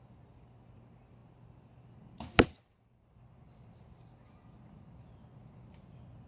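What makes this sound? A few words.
arrow impact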